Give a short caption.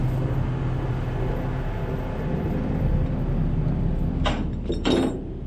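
An engine idling steadily, with scattered metallic clinks and clanks of tie-down chain and hardware as the excavator is chained to the trailer deck.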